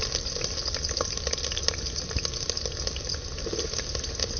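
Sliced red onions frying in hot cooking oil in a metal pot: a steady, bright sizzle with many small crackles.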